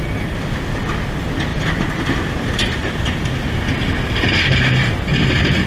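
Ford F-150 pickup with a Fisher HT half-ton plow blade approaching and scraping snow across pavement, the scrape building and loudest in two pushes about four and five seconds in. The truck's engine hums low beneath it.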